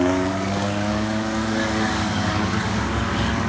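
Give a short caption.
Rally car engines revving up and down as the cars take a hairpin one after another, several engines overlapping with their pitch rising and falling.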